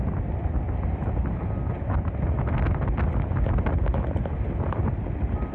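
Wind buffeting the microphone over a steady low vehicle rumble. Scattered clicks and scuffs come through the middle as a worker pulls on rubber boots and work gloves on a steel grating platform.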